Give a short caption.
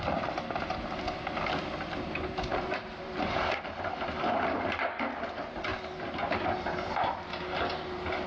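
Doosan DX180 LC tracked excavator running with a steady tone while its bucket digs into forest ground, with frequent sharp cracks and snaps of roots and wood breaking.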